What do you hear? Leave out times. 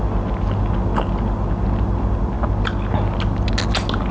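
Close-miked eating sounds of pounded yam and egusi soup taken by hand: irregular chewing smacks and mouth clicks over a steady low hum.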